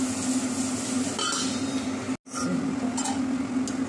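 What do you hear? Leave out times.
A utensil stirring shredded cabbage in a metal pot, with scattered clicks and knocks against the pot over sizzling.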